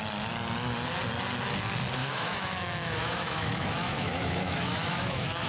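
Several compact demolition-derby cars' engines running at once, revving up and down as the cars push and manoeuvre on the dirt.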